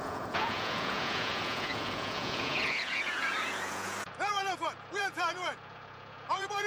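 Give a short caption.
A car driving fast on an open road, its engine and road noise loud and steady.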